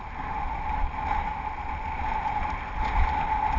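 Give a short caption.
Mountain bike rolling down a dry gravel singletrack: a steady rush of tyre and air noise that grows louder as speed builds.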